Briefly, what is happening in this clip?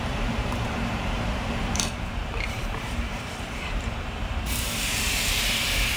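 Khmer pancake batter ladled into hot oil in a nonstick frying pan.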